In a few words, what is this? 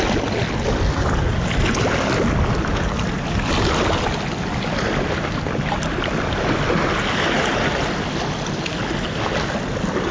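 waves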